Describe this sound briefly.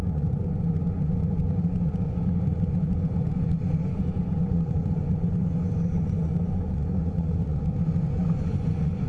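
Steady low rumble of wind buffeting the microphone of a camera riding on a moving bicycle.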